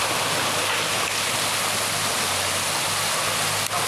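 Muddy floodwater rushing over rocks in a swollen creek, a steady noise, with the low hum of a diesel excavator engine beneath it. A brief click comes near the end.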